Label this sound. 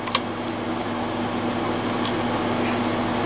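hydraulic crimper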